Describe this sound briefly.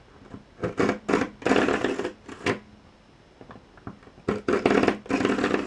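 A multitool's knife blade drawn through the ceramic slot of a Smith's Pocket Pal sharpener, in three rounds of quick scraping strokes with quieter handling between them: light finishing passes that take off the burr left by sharpening the edge on the diamond rod.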